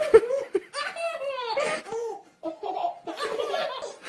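A baby laughing hard in a string of short bursts.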